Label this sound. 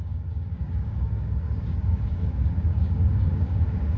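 train horn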